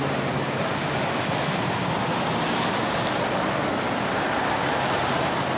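Street traffic: cars running at a town intersection, a steady hum of engines and road noise.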